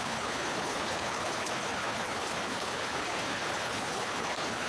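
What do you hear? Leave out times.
Steady heavy rainfall, a dense even hiss with scattered sharp drop ticks.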